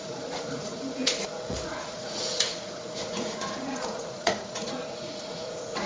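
A metal ladle stirs thick tomato spaghetti sauce in a metal pan, scraping and knocking now and then against the pan, with sharp clinks about one and four seconds in. Under it runs a steady low hum.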